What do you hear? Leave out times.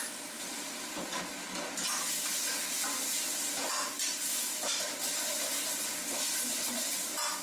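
Jumbo prawns in sauce sizzling hard in a pan over high heat as the sauce reduces to a glaze, with a metal ladle stirring, scraping and knocking against the pan again and again.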